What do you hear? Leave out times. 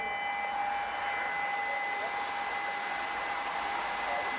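A bunch of racing bicycles passing close, making a steady rushing hiss of tyres and wind. Under it, a bell's ringing tone slowly fades away.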